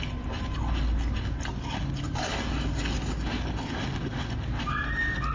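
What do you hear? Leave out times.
Close-miked mouth sounds of biting into and chewing a firm jelly: many wet squelches and clicks.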